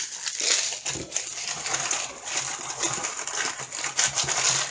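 Small plastic bags of diamond-painting drills being handled: crinkling plastic, with the tiny resin drills clicking and rattling inside the bags in irregular bursts.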